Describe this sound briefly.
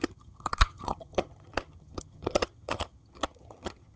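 Close-miked crunching and chewing of a lump of white chalk: many sharp, crisp crunches coming irregularly as it is bitten and chewed.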